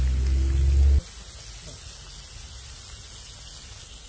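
Butterfish fillets shallow-frying in hot oil in a pan, a steady sizzle. For about the first second a loud low hum runs over it, then cuts off suddenly.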